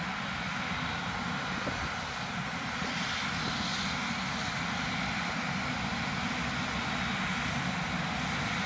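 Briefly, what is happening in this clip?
Large jet airliner's engines running, a steady rush of noise that slowly grows louder.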